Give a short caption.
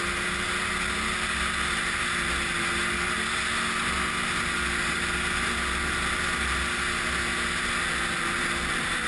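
Snowmobile engine running under way, its pitch drifting gently up and down with the throttle, over a steady hiss.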